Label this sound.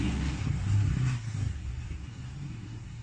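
vehicle engine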